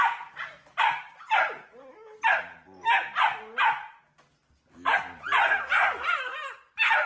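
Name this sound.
dog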